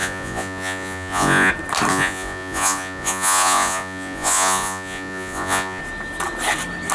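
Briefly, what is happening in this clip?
A Bernese Mountain Dog puppy playing with a grooming comb on stone patio tiles.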